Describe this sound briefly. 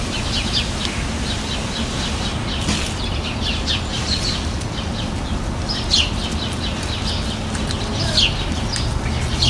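A bird chirping faintly.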